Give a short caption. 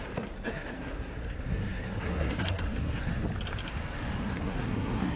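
Wind buffeting the microphone while a Trek Rail 7 electric mountain bike rolls over a dirt trail, with many small knocks and rattles from the bike. The noise is heavy and steady throughout.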